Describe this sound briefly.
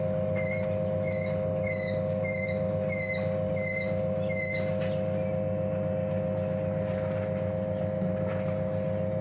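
Quail chicks peeping.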